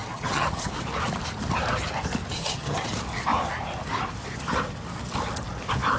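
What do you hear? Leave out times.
A dog's short, repeated play noises while it wrestles and chases with a small pig, with scuffling and clicks from their tussle.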